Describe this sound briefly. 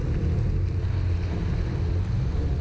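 Yamaha WaveRunner jet ski running steadily under way, its engine drone mixed with wind buffeting the microphone and water rushing past the hull.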